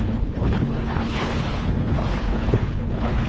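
Wind buffeting the microphone and choppy sea water washing against a jetski, with a steady low hum underneath. The noise swells and fades about once a second.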